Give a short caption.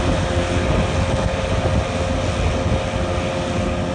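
Massey Ferguson tractor's diesel engine running steadily, with its rear-mounted disc mower cutting grass. The sound gets gradually quieter as the tractor moves away.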